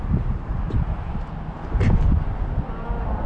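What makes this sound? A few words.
air suspension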